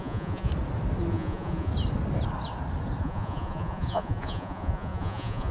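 Small songbird chirping: clusters of quick, high, downward-sweeping notes at the start, about two seconds in and about four seconds in, over a steady low outdoor rumble.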